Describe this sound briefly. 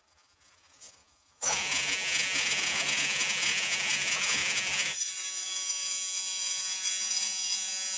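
A few quiet knocks and rubs.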